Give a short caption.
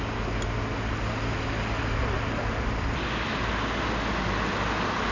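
A steady hiss of noise with a low hum from a car at night on a rain-soaked road.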